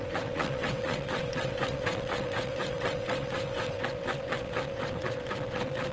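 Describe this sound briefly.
Chip slicing machine starting up and running while slicing coconut flesh pressed into its hopper: a steady motor-driven hum with a held tone over a fast, even chopping rhythm.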